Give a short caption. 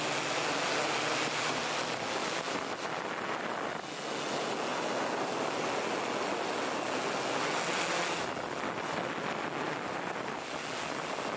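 Steady rushing noise of rotor wash and wind buffeting the microphone of a camera carried aloft on a multirotor drone in flight.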